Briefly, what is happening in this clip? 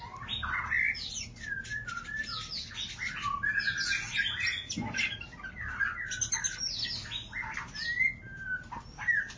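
White-rumped shamas calling in a breeding pair's enclosure: a dense run of quick, varied chirps, whistled glides and squawks, the excited sound of shamas mating.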